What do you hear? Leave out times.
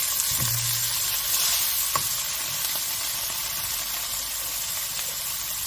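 Thinly sliced chicken sausages sizzling in hot oil in a nonstick frying pan, a steady hiss, with a few soft knocks as more slices are laid into the pan.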